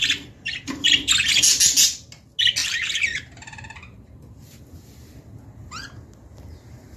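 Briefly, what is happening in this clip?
Budgerigars chirping and chattering in a cage.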